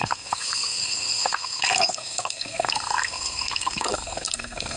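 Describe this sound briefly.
Sea water splashing and sloshing around a camera housing at the surface.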